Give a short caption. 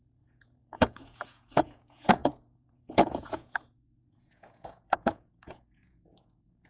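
Crinkling and crackling of a plastic deli-meat pouch being handled and opened.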